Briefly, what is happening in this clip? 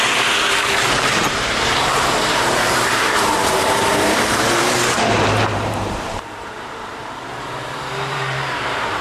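A Fiat 125p's four-cylinder engine revving hard, its pitch rising and falling, as the car drifts sideways on a loose dirt road, with the tyres skidding and scrabbling through the gravel. It comes in several separate passes, the loudness jumping suddenly between them.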